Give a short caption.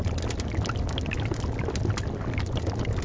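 A cauldron of liquid bubbling steadily, mixed with many small scattered pops and crackles from the fire beneath it.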